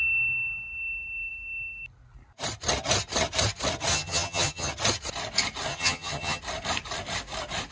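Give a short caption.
Knife chopping food on a cutting board.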